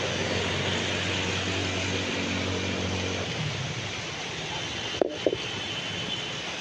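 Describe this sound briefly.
Heavy stormy rain, a steady hiss.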